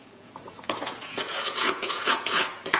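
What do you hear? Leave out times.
Hands scraping and sweeping loose Delft clay across a workbench.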